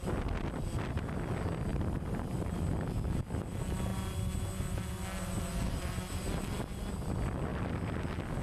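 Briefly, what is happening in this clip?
DJI Phantom quadcopter's electric motors and propellers running in flight, heard from the GoPro mounted on its own frame: a steady whirring hum that holds its pitch, over a constant rushing of wind across the microphone.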